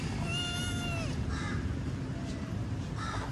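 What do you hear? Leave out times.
A long-haired kitten meowing.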